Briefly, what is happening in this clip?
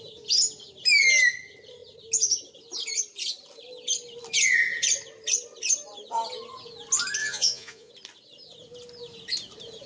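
Birds chirping with repeated short falling calls, over close crunchy chewing of raw vegetables and crisp fried fish.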